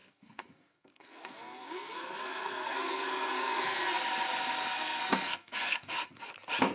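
Cordless drill driving a screw into a red cedar brace: the motor whine rises in pitch as it speeds up, holds steady for a few seconds, then cuts off with a click. A run of short sharp clicks and knocks follows near the end.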